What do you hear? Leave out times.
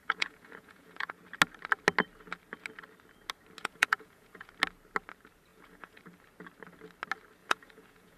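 Hail falling.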